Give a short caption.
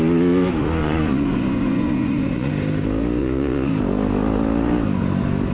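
2021 Yamaha YZ250FX's 250cc four-stroke single-cylinder engine under race throttle, its pitch rising and falling several times as the rider gets on and off the gas.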